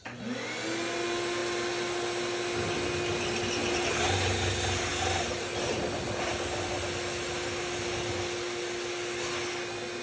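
Milwaukee cordless drill spinning up and then running at a steady speed, cutting a hole through the wall, with a grinding cutting noise over the motor's whine.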